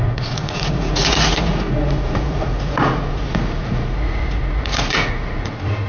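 Knife blade scraping and clicking against the rim of a pie dish while trimming a pastry lid: a short stretch of scraping a little over half a second in, a sharp click about two and a half seconds in, and two more clicks close together about four and a half seconds in.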